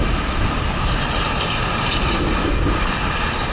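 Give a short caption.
Wind buffeting the microphone in uneven gusts over a steady background rumble.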